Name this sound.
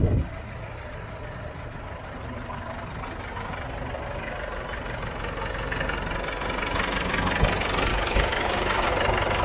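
tractor engine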